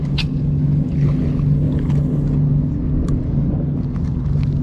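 Small boat motor running steadily with a low, even hum. A couple of brief sharp ticks come through over it.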